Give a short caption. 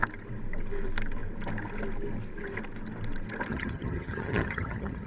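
Racing paddle strokes splashing on both sides of a Nelo Vanquish sprint kayak at race pace, with water rushing along the hull in rhythmic surges.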